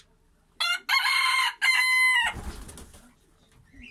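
A rooster crowing once, about a second in: a short opening note, then a long held note that lasts about a second and a half.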